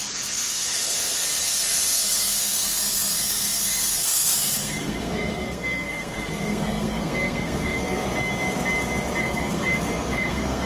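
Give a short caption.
An Ohio Central EMD FP9 diesel locomotive's 16-cylinder 567 engine running up close.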